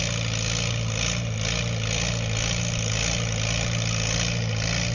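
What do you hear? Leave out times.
International Harvester Farmall tractor engine pulling a weight-transfer sled at full throttle, a loud, steady drone.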